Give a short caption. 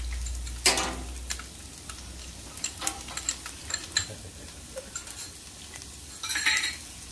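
Chopped onion and garlic frying in oil in a large steel paella pan over a wood fire, sizzling steadily, with a metal skimmer scraping and clicking against the pan as it is stirred.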